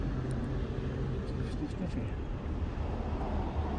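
Steady low rumble of vehicle traffic, with a low engine hum that drops away about one and a half seconds in.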